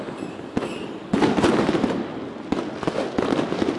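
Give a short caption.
Fireworks and firecrackers going off at close range, a continuous rapid crackle of many bangs and pops overlapping one another.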